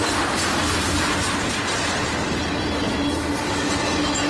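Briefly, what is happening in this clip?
Freight train of tank cars rolling past at close range: continuous wheel-on-rail rumble and clatter, with a steady low tone running under it.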